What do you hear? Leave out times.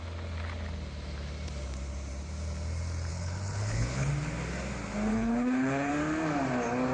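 Sports car engines as cars pull away one after another.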